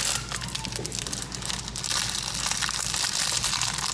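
Plastic packaging of a mystery squishy toy crinkling softly as it is handled and opened, with a sharper crackle near the end.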